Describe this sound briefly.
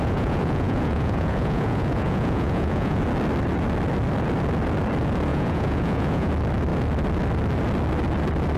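Light aircraft's piston engine and propeller running steadily in cruise flight, heard from the open cockpit as a loud, even drone.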